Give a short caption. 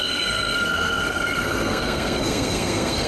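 Kawasaki R143 subway car running, heard from inside the car.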